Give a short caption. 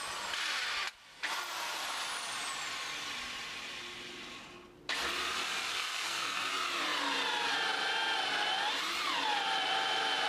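Electric drill boring into wood.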